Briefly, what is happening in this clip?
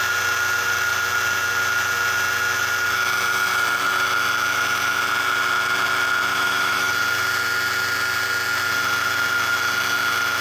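Paramotor engine and propeller running steadily in flight, held at a constant throttle, with a strong steady high hum over the engine note.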